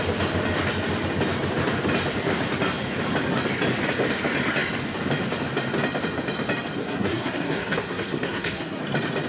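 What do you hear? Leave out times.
Steel coal gondolas of a long freight train rolling past, with a steady rumble and rapid clickety-clack of wheels over rail joints.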